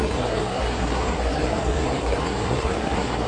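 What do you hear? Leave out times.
Steady, loud drone of ship's engine-room machinery: a deep hum under a broad rumble.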